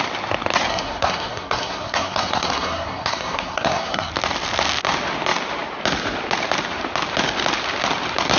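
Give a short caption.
Fireworks going off.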